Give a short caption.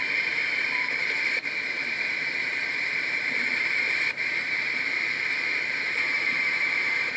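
Steady hissing radio static from the IFR FM/AM-1200 service monitor's receiver speaker.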